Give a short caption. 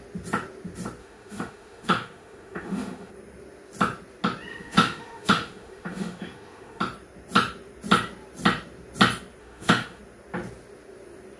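Kitchen knife cutting on a wooden chopping board.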